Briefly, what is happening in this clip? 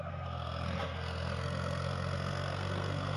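Diesel farm tractor engine running steadily.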